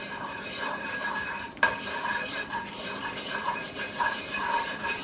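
Wooden spatula stirring chopped onions frying in olive oil, scraping around a frying pan, with a single knock against the pan a little under two seconds in.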